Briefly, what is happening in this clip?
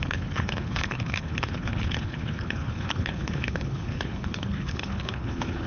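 A crowd of cats crunching dry kibble from a metal tray: a dense, irregular crackle of chewing and pellets clicking on the metal, over a steady low rumble.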